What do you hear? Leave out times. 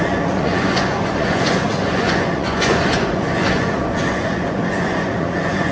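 Old W&B vertical turret lathe running and cutting: a steady machine hum and grinding cutting noise.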